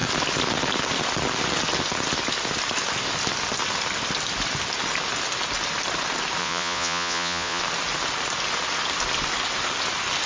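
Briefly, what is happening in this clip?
Heavy rain falling steadily on tile and tin roofs, foliage and a muddy path, with many close drops ticking through it.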